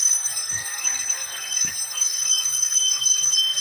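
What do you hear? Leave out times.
Handheld angle grinder with a diamond cup wheel grinding a bluestone slab's square edge down toward a rounded half-round profile: a steady high-pitched whine over a continuous gritty hiss of stone being ground.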